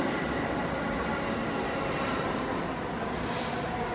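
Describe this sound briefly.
R46 subway train pulling into an underground station.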